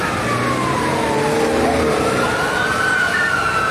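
Emergency vehicle siren wailing, its pitch gliding slowly down and then rising again about two seconds in, over a steady background din.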